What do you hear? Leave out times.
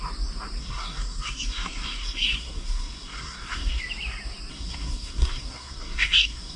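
Several small birds chirping and calling, short calls one after another, over a steady high-pitched hum and a low rumble.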